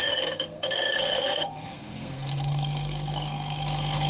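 Einhell bench grinder with a soldering iron's tip held against its spinning wheel to sharpen the tip: a loud high-pitched squeal for about a second and a half, broken once briefly, then the motor's steady hum with a hiss of the tip on the wheel.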